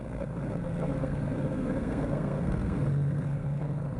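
Steady drone of aircraft engines in flight, with a low hum running under a wash of noise. It fades in at the start and grows slightly stronger in the last second.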